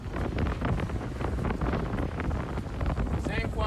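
Wind buffeting the camera microphone, a constant low rumble with irregular crackles; a man's voice starts near the end.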